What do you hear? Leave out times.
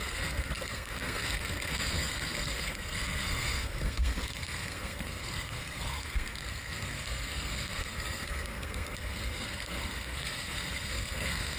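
Wind rushing over a head-mounted GoPro and water hissing and splashing along a windsurf board sailing through chop.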